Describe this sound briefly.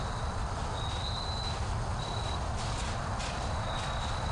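Insect chirping.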